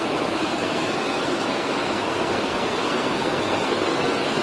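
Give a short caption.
Rain falling steadily on a roof, heard from inside the building: an even, unbroken hiss with no single drops or gusts standing out.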